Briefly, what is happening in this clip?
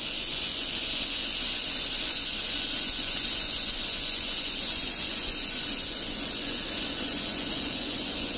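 Abrasive belt grinder sanding a rotating steel bottle in a CNC polishing fixture, throwing sparks. A steady hiss of the belt on the metal, with a faint high whine held throughout.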